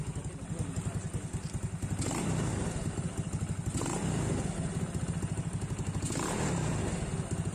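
Yamaha Nouvo Z scooter's single-cylinder four-stroke engine idling through an ORBR V2 'chicken pipe' aftermarket exhaust with a quick, steady putter. The throttle is blipped three times, a couple of seconds apart, each a short rev that drops straight back to idle.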